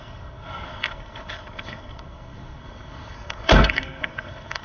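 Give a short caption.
The hood of a GMC Sierra 2500HD pickup being shut.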